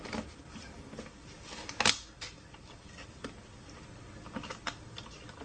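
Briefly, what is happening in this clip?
Scattered sharp clicks and knocks of a screwdriver prying at a toy's plastic mechanism housing to free a retaining tag, along with hard plastic parts being handled.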